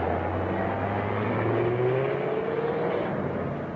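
A car engine running, with a whine rising in pitch through the middle as it speeds up.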